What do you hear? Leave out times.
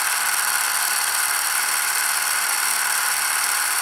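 A steady, high-pitched whirring hiss with faint even tones running through it.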